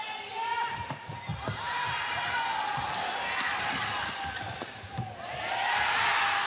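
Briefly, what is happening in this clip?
Badminton rally: sharp racket strikes on the shuttlecock and shoes squeaking and thudding on the court floor, over a steady murmur of crowd voices in a large hall.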